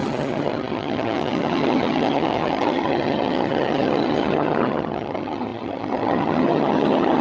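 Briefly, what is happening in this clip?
Freight train passing on the near track.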